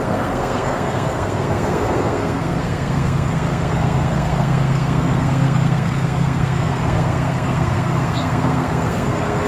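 Ducati 749 superbike's 90-degree L-twin engine idling steadily.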